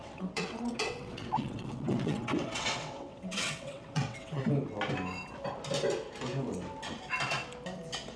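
Cutlery clinking and tapping against plates and bowls during a meal: a steady, irregular run of sharp clinks, some with a brief ring.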